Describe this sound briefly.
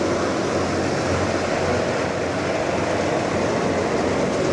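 Idling diesel semi-truck engines: a steady low engine hum under a loud, even noise.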